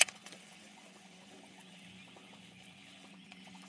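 Baitcasting reel: a sharp click about a quarter second in as the reel is engaged after the cast, then light ticking as it is cranked, over a faint steady hum.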